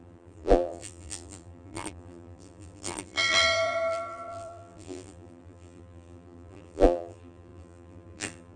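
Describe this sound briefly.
Plastic packaging being handled.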